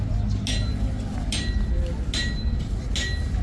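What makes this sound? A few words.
metal clinks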